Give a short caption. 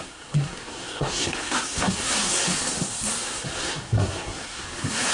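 Irregular soft footstep thuds with the rustle of a padded nylon puffer jacket rubbing near the phone's microphone.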